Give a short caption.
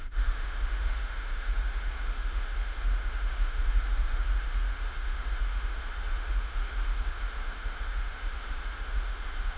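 Waterfall water rushing over rock terraces.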